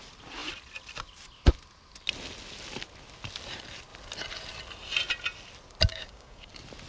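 Digging in forest soil with a spade and a gloved hand: soil scraping and crunching, with two sharp knocks, the louder one about one and a half seconds in and another about five and a half seconds in.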